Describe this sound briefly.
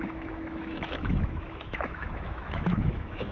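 Kayak being paddled: paddle blades dipping and splashing, with water rushing along the hull and irregular drips and splashes throughout.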